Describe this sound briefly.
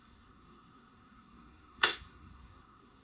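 Hand snips cutting through perforated metal plumber's tape.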